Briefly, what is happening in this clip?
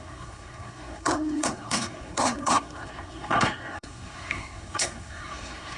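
A metal utensil clinking against a wok.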